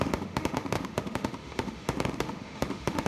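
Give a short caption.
Fireworks display.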